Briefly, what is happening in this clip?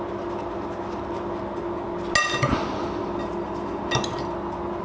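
Metal spoon clinking and tapping against a glass bowl while a slice of French toast is turned in cinnamon sugar: a dozen or so sharp clinks.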